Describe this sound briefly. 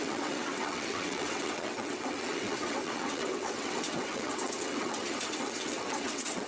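Kotoden 5000-class car 500, a vintage electric railcar, running on the rails with rumble and scattered rail clicks.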